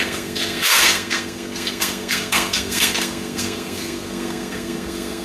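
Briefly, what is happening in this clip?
Scattered rustles and clicks of a plastic-wrapped package being worked open with a kitchen knife, over a steady low hum.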